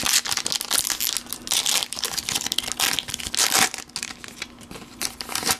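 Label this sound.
foil wrapper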